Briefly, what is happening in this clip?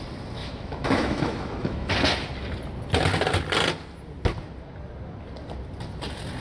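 BMX bike rolling over paving and riding against a tiled wall.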